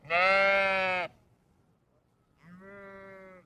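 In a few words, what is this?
sheep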